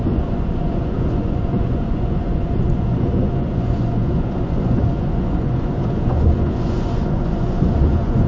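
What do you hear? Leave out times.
Automatic car wash heard from inside the car's cabin: a steady mechanical rumble and hum of the wash machinery with water and foam spraying over the body and glass.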